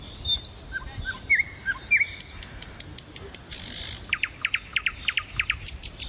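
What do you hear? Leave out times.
Small birds chirping and calling.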